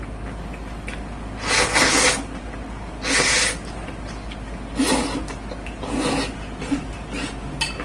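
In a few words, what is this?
slurping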